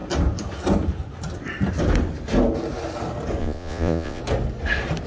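Emery cloth rubbed by hand along the edge of a Cessna 150's aluminium flap track bracket, in short irregular strokes with small knocks, polishing the spot where the flap roller sticks.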